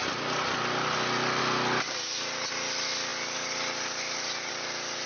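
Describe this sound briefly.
Pressure washer running with a steady motor hum while the foam cannon sprays car-wash soap, a strong hiss.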